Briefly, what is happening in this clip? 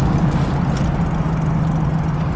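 Steady wind and road rush from riding a bicycle.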